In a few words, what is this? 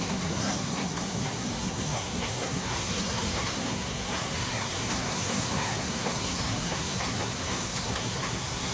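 train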